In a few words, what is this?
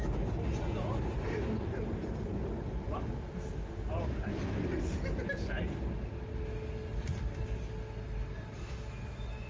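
train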